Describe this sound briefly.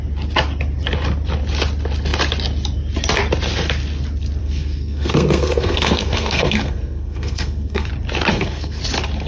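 Irregular crinkling and rustling clicks, coming and going in clusters, over a steady low hum.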